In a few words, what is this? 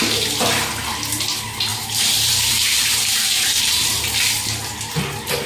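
pouring water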